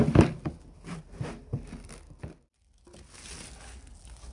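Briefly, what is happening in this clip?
Sharp, scattered knocks of a sheet-metal tank being handled in a plastic tray as a brush works over its lid.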